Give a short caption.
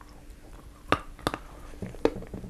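Small bites of hard edible 'ryzhik' clay being crunched and chewed in the mouth: scattered sharp crunches.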